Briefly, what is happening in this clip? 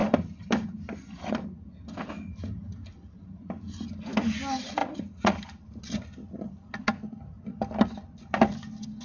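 Hockey stick with a wax-coated blade (no tape) striking and handling pucks on pavement beside the microphone: a run of irregular sharp clacks and clatters.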